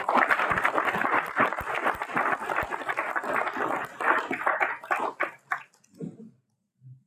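A roomful of people applauding, dying away about five and a half seconds in.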